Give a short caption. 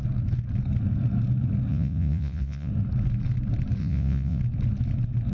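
Steady low rumble of wind on an action camera's microphone and mountain-bike tyres rolling on a gravel forest road.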